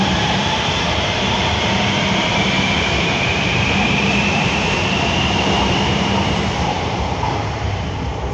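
Series 500 (Fleet F) metro train pulling away and accelerating, its traction inverters whining in tones that rise steadily in pitch over the rumble of wheels on rail. The sound fades from about six and a half seconds in as the train moves off.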